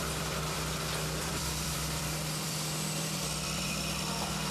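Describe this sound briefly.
Heavy engine idling steadily with a constant low hum.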